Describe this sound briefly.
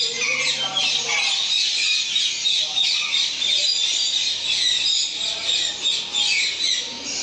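Many caged parrots chattering and squawking together: a dense, unbroken din of high calls.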